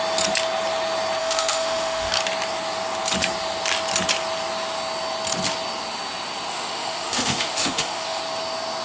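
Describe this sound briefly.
Hart cordless stick vacuum running.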